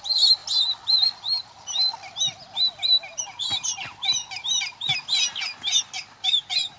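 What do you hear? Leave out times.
Great frigatebird colony at close range: males' low warbling display calls and harsher calls, over a steady run of rapid high cheeps from a Galapagos mockingbird.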